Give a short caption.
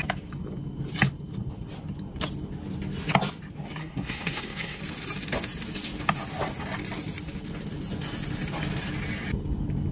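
Small cooking sounds from a miniature kitchen set: egg cooking in a tiny pan, a wooden spatula scraping, and light clicks and clinks of little dishes, utensils and a steel pot lid.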